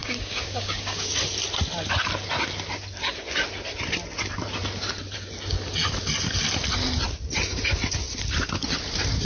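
A litter of puppies and an adult dog running over dry forest floor: many quick rustles and crackles of paws in leaf litter and twigs, with dogs panting.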